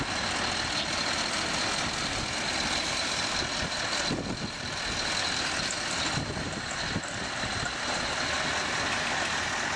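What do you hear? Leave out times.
Scania R-series trucks driving slowly past in turn, their diesel engines running.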